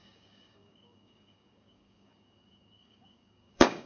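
Starting pistol fired once near the end, a single sharp crack that starts the race. Before it, a hushed quiet with a faint steady high tone.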